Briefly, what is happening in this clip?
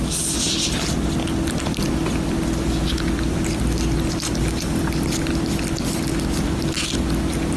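Cat licking puree treat from a squeeze tube: faint, irregular wet smacks and tongue clicks over a low steady hum.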